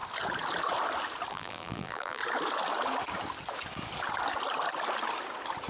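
Paddle strokes in the water beside a small boat: about three swells of swirling, trickling water, with a few short knocks, the sharpest about four seconds in.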